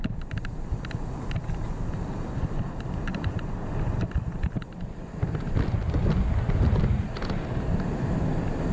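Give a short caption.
Wind buffeting the microphone of a helmet-mounted camera as a full-suspension mountain bike speeds down a dirt trail, over the constant rattle and clatter of the bike and its tyres on the rough ground.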